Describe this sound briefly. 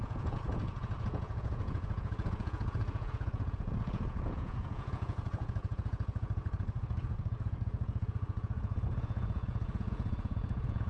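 A motor vehicle engine running steadily while travelling, a constant low drone with road noise.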